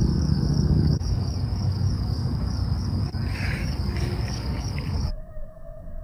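Crickets chirring in a steady, high continuous trill over low rumbling background noise. Near the end it cuts off abruptly to a lower, steady wavering tone.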